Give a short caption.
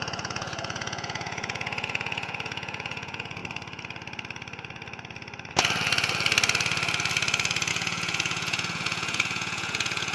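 Motor Sich MB-9E walk-behind tractor's engine running steadily under load while it pulls a drag harrow.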